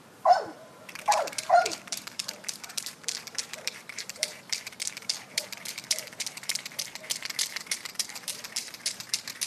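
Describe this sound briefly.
Four short calls falling in pitch, from an animal.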